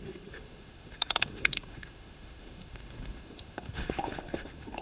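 Underwater noise picked up by a diver's camera: a low, muffled water rumble, with a cluster of sharp clicks and ticks about one and a half seconds in and more clicks near the end.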